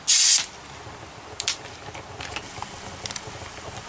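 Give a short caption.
Pepsi 生 ZERO cola poured from a plastic bottle into a glass, fizzing and crackling as it fills.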